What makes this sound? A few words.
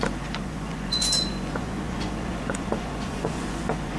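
writing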